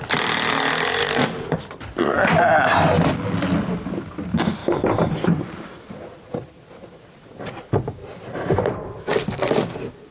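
Cordless drill-driver running in two bursts of about a second each, driving screws into a wooden ledger board on a plywood wall, followed by a few scattered knocks and clunks.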